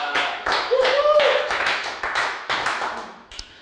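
Clapping, a quick irregular patter of hand claps mixed with voices, dying away about three seconds in.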